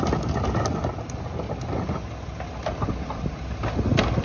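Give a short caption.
Mack MR rear-loader garbage truck with a Leach packer body.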